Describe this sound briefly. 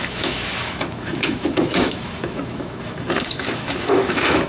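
Irregular plastic clicks and knocks from a new HP LaserJet M110we laser printer's casing as packing tape is peeled off and its front paper tray and top lid are opened.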